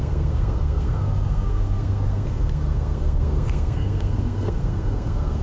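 Steady low drone of road and engine noise heard from inside a moving car's cabin.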